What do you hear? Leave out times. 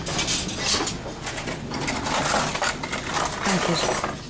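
Indistinct voices with scattered clinks of cutlery and dishes in a restaurant, over a steady low hum.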